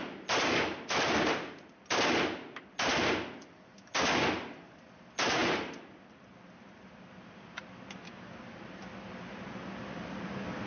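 A Crusader Broadsword .308 semi-automatic battle rifle firing seven shots over about six seconds, unevenly spaced, each with a sharp crack that echoes off the walls of an indoor range. After the last shot only faint background noise remains.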